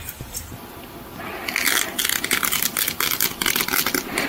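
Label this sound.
garden tool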